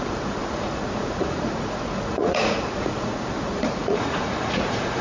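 Light knocks and clicks of a plastic container against a stainless steel mixing bowl as flour is poured in. A close pair of sharp knocks comes about two seconds in, then a few fainter clicks.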